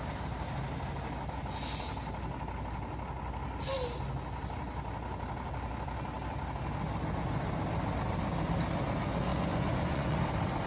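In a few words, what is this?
truck engine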